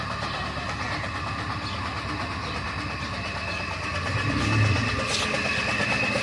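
Electric donkey pump (small centrifugal water pump) running steadily with a hum and pumping water, its gland freshly packed with gland rope. A brief, louder low bump comes about four and a half seconds in.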